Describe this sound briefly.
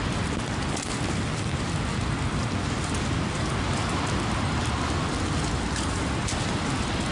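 Street ambience in heavy snowfall: a steady low traffic rumble under a fine, crackling patter.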